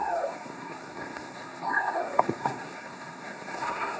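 An animal calling twice, about two seconds apart. Each call is short and rises then falls in pitch, and a few light clicks follow the second.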